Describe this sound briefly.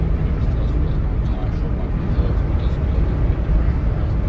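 Nissan March 12SR hatchback with its 1.2-litre four-cylinder engine, heard from inside the cabin while cruising on an asphalt road: a steady low engine and tyre rumble with road and wind noise, level throughout.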